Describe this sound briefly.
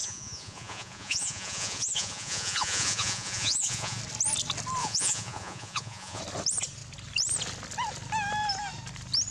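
Young long-tailed macaques squealing to be fed: many short, high-pitched squeaks that rise and fall, over and over.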